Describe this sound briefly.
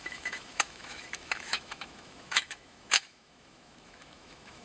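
Scattered sharp metallic clicks and knocks from a 12-gauge shotgun being handled and worked, with a few louder single clicks among fainter ticks. There is no shot: the primer-only .223 cartridge in the barrel insert does not fire.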